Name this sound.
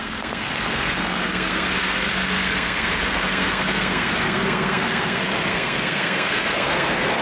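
vehicle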